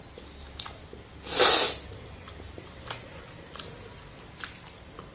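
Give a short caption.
Close-up chewing of luchi (deep-fried puffed bread) with ghugni.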